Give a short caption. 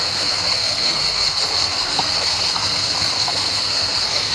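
Steady rush of flowing stream water, with a steady high-pitched whine over it.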